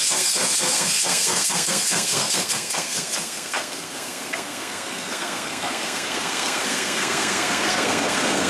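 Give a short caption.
Steam locomotive starting away: a steady hiss of steam.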